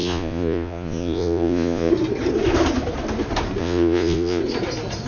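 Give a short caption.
Domestic pigeons cooing over and over, a run of low rolling coos: courtship cooing as a young pigeon begins to drive.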